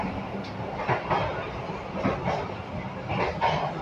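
Running noise of a moving passenger train heard from inside the carriage: a steady rumble of wheels on the rails, with scattered faint knocks.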